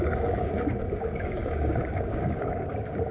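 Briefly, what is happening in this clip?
Scuba divers breathing through their regulators underwater.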